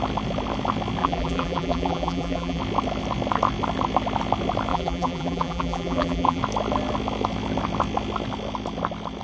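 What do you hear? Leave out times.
Water churning and bubbling through a small 3D-printed propeller-driven fish-waste filter running submerged in a tank, over a steady low hum.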